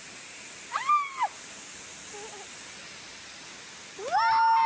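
Steady rush of a waterfall pouring into a swimming pool. About a second in comes a short high cry that rises and falls. Near the end a long, loud, held high cry starts.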